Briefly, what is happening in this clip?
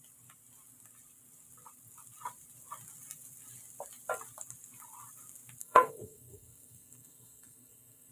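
Wooden spatula stirring and scraping spices and chopped onion frying in oil in a metal frying pan, with a faint sizzle.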